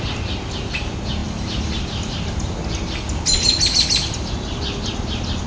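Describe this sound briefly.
Small birds chirping all around over a steady low rumble.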